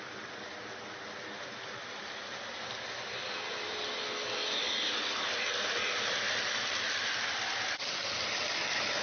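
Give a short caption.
Lionel model train running around its track: the locomotive's motor whir and the wheels' rumble and clatter on the metal rails. It grows louder and fainter in turns.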